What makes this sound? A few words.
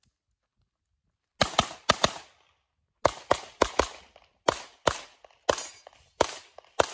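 pistol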